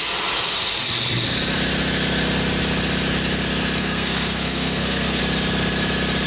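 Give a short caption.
3M Accuspray gravity-feed spray gun spraying gelcoat with compressed air at about 35 psi: a steady hiss that swells and fades with each pass along the hull.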